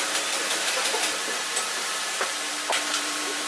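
A wooden rotating tool-organizer tower being turned by hand: a few light wooden knocks and clicks over a steady hiss, the loudest knock about three seconds in.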